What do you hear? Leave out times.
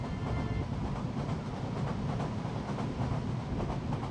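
Nagoya Higashiyama Line subway train passing on an above-ground track, a steady rumble with its wheels clacking over the rail joints.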